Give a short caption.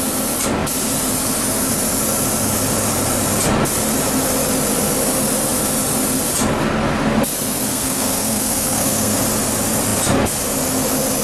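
Automatic CNC spray-painting machine's air spray gun hissing steadily as it sprays paint onto a wooden door.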